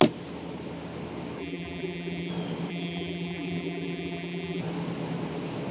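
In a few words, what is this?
arrow impact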